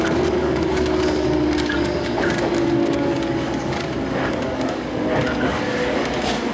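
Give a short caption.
Running noise heard inside a 115 series electric train as it slows for a station: the motor and gear whine falls steadily in pitch and the sound gets gradually quieter, over a constant rumble with clicks from the wheels on the track.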